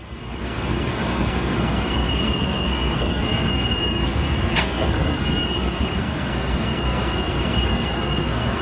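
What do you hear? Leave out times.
Cabin noise of a Korail electric commuter train running at speed: a steady rumble of wheels on the track with a thin, constant high whine.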